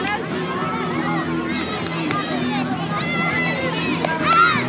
Tahtimarssi P, Oulu, Finland - Lapset, school soccer game party
soccer game in Hiukkavaara school, teachers against children, children screaming: Lapset, clap = children, clap, recording in collaboration with Hiukavaaran koulu